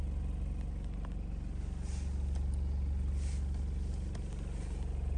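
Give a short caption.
Toyota Hilux Surf's 1KZ-TE 3.0-litre turbo-diesel engine idling steadily, heard from inside the cabin.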